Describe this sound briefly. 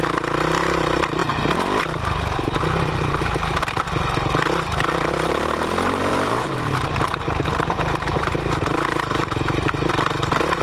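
Yamaha YZ450's single-cylinder four-stroke engine heard up close from the bike itself, revving up and dropping off again and again as the rider accelerates and backs off.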